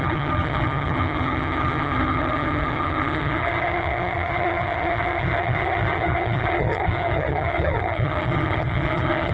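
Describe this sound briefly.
Small model jet boat's motor whining under throttle, its pitch climbing, dipping and climbing again.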